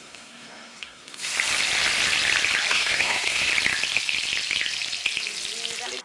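Hot oil in an iron kadhai sizzling loudly as bay leaves are dropped in among fried dried red chillies. The hiss starts suddenly about a second in, holds steady, and cuts off abruptly near the end.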